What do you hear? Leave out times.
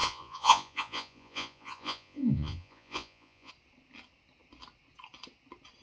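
A person biting into and chewing a crisp, thin One Chip Challenge chip, close to the microphone.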